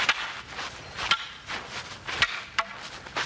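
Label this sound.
wooden staff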